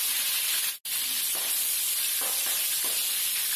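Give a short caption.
Shallots, garlic and bird's eye chillies frying in hot oil in a wok.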